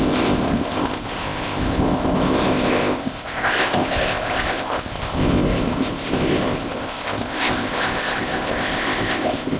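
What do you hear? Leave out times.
Snowboard sliding and scraping over firm, chopped-up snow while turning, with wind rushing over the microphone; the noise swells and fades over and over.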